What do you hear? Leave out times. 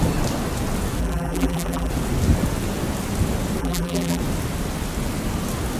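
Steady rain falling on an umbrella.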